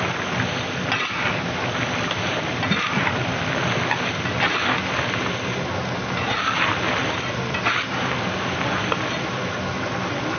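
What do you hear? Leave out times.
Chestnuts tumbling with small hot stones in an iron roasting pan as a motor-driven stirring arm churns them: a steady gritty rattling hiss over a faint low hum.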